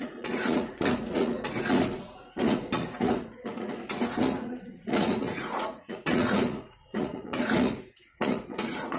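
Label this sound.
spatula in wok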